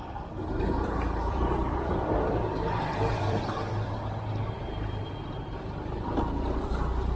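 Motor vehicle engine running close by, a steady low hum that gets louder about half a second in and holds, amid street traffic noise.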